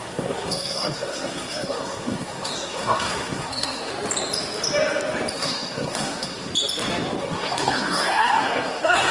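Basketball game in a gym: the ball bouncing on the court, short high squeaks of sneakers on the floor, and players and spectators shouting, the voices getting louder near the end.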